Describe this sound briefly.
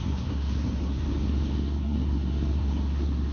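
Dynahoe backhoe's engine running under load as the machine drives off.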